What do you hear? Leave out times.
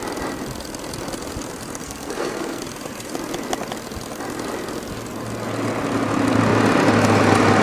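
Motor vehicle engine and road traffic noise.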